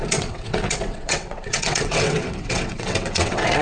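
Two Beyblade spinning tops whirring against each other in a plastic stadium, with rapid, irregular clicks each time they strike.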